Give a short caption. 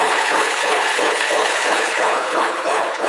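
Lionel O-gauge toy train running steadily past on three-rail track: a steam locomotive and tender pulling freight cars, wheels clattering over the rails with an even motor hum.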